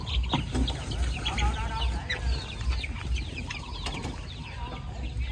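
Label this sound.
chicken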